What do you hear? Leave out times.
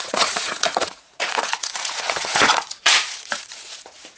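Packaging being unpacked: plastic wrap and paper crinkling and tearing in irregular bursts, with short pauses between.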